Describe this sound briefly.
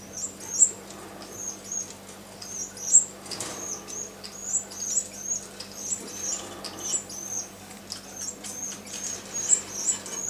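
A 14-day-old canary nestling's begging calls: quick clusters of short, high-pitched cheeps, over and over, the sign of a hungry chick begging its mother for food. A faint steady low hum sits underneath.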